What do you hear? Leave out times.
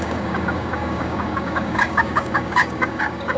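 Belgian Bearded d'Anvers bantam hens clucking.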